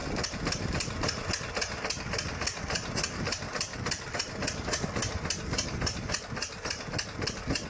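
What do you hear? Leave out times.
Single-cylinder stationary diesel engine driving a well pump, running at a slow, even chugging idle.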